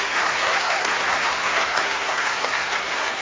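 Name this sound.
applause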